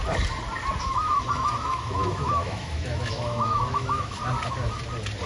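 Zebra doves (perkutut) cooing: a run of quick, arching coo notes about a second long at the start, and another about three and a half seconds in, over a low steady rumble.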